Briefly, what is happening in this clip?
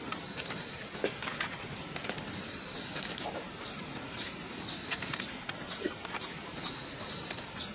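Hollow knocks of green bamboo poles being handled and set down.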